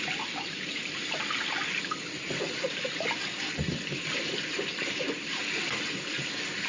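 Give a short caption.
Tap water running into a stainless steel bowl in a sink while a head of broccoli is rinsed by hand under the stream.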